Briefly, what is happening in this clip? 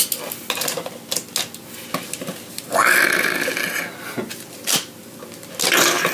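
Plastic action figures knocking and clattering against each other and on a tabletop as they are pushed through a mock fight.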